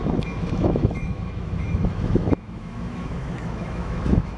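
Long Island Rail Road work train moving away down the track: a steady low rumble with a few sharp knocks, the level dropping nearly two and a half seconds in.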